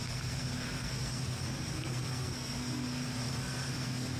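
Crickets trilling steadily in a grassy field, over a steady low hum, with two faint ticks about a third of a second and two seconds in.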